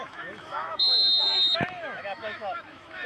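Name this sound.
whistle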